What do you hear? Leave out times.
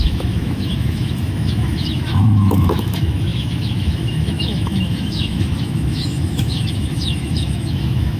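Outdoor ambience.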